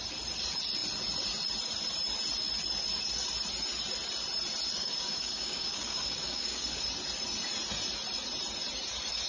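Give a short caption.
Kitchen faucet running lukewarm water in a steady stream over a frozen whole whiting in a stainless steel sink, a steady hiss with a thin high whine underneath, as the skin is loosened to peel off.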